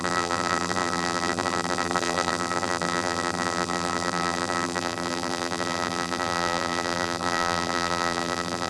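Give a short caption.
Airfield ambience: steady distant aircraft engine noise with a constant low hum and faint high whine.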